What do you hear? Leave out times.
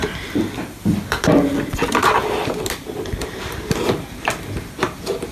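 Irregular light clicks, taps and rustling of small parts and tools being handled.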